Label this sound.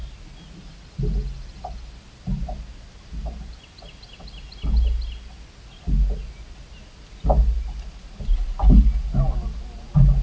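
boat hull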